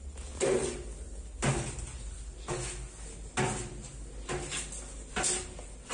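Footsteps climbing a ship's stairway with metal-edged treads, a thud about once a second, the first one the loudest, over a low steady hum.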